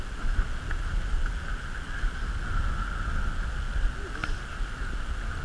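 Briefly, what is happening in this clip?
Muffled, uneven rumble of wind and movement on a body-worn GoPro's microphone, over a steady higher hiss.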